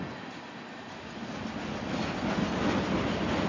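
Freight train rolling by, its wheels clattering over the rails in a steady rumble that grows louder about one and a half seconds in.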